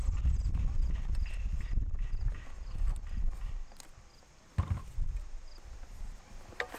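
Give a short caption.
Metal climbing sticks and tree stand knocking and clicking as they are handled and strapped together with bungee cords.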